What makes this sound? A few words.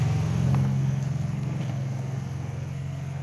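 motor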